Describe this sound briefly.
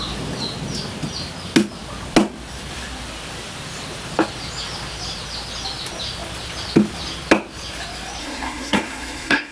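Cleaver chopping on a thick round wooden chopping board: sharp single knocks at irregular intervals, sometimes two close together, about fifteen in all.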